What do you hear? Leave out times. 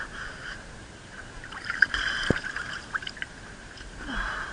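Water sloshing and splashing at the edge of rocks in a series of short swells.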